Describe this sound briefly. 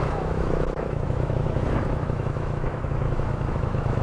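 Motorcycle engine running steadily while riding at road speed, heard from the rider's seat, with wind and road noise rushing over the microphone.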